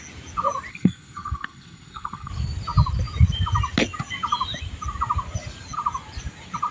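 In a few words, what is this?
bird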